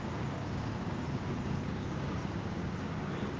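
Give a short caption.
Steady street traffic: car and motorbike engines running close by, with a low engine hum under the road noise.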